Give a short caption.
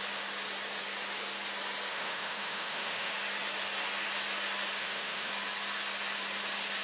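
DMG MORI CMX1100V vertical machining center high-speed milling a metal block with an end mill: a steady hiss with a steady hum underneath.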